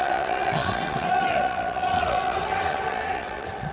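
A basketball bouncing a few times on a hardwood court, with sneakers squeaking on the floor and players calling out in a large hall.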